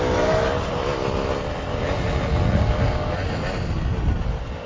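Motorcycle engine running while riding, its note wavering slightly in pitch, under heavy wind rumble on the microphone.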